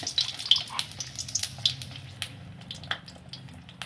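Dried round red chillies sizzling and crackling in hot oil in a steel kadai, stirred with a perforated steel ladle, as they are roasted until the raw smell goes. The crackle is dense at first and thins out over the last couple of seconds.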